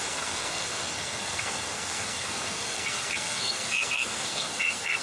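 Steady outdoor background hiss, with a handful of short, high bird chirps from about three and a half seconds in.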